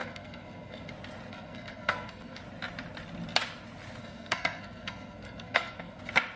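Plastic clicks and knocks from handling a Bell Super DH helmet while working loose the clip that holds the chin bar at the back, which is temperamental. About half a dozen sharp clicks, irregularly spaced, over steady room noise.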